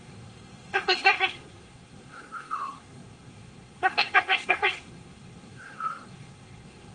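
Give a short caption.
A kakariki (red-crowned parakeet) calling.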